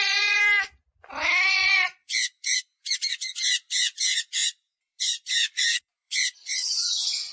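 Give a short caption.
A sequence of animal calls.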